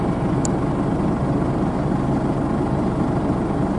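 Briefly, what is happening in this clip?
Fendt 5220 E combine harvester running at work in a pea field, its engine and threshing machinery giving a steady, even drone.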